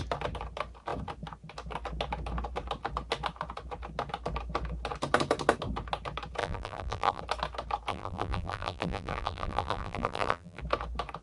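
Fast, continuous typing on a Sades V2020 wireless keyboard with round typewriter-style keycaps: a dense stream of key clicks that lets up briefly near the end.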